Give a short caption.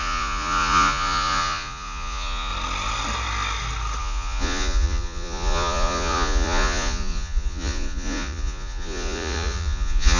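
Dirt bike engines revving up and down, the pitch rising and falling with the throttle. The sound changes abruptly between shots.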